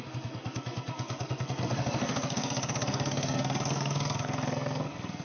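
Motorcycle engine idling with an even, fast pulse, easing off about five seconds in.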